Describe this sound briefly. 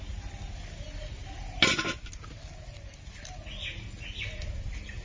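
Birds calling softly, a string of short falling calls over a low rumble.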